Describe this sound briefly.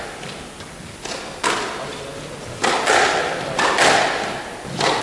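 Squash rally.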